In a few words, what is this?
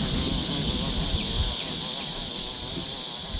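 insects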